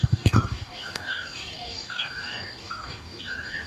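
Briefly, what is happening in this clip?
Birds chirping and calling faintly, many short notes scattered throughout, over a steady high insect drone.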